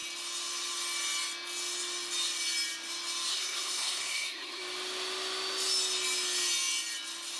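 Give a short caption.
Table saw running with its blade cutting into a block of 2x4 that is turned on a circle-cutting jig to round it off.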